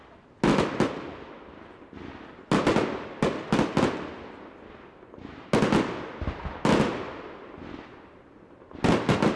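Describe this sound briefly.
Professional display fireworks.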